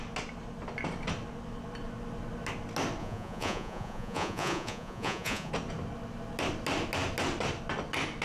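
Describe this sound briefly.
Hammer blows on metal during motorcycle sprocket work.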